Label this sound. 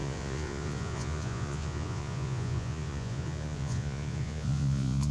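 background noise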